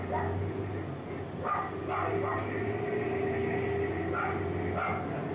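A dog barking in short barks, about eight in all and bunched in twos and threes, over a steady low hum.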